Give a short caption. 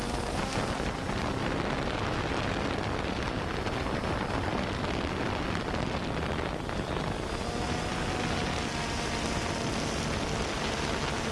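Motor and propeller of a camera-carrying radio-controlled aircraft droning steadily in flight, its pitch sinking slowly, under heavy wind rush on the microphone.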